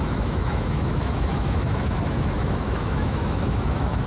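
Wind buffeting the microphone: a steady rushing noise with an uneven low rumble.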